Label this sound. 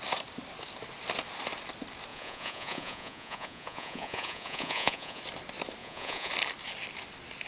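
wrapper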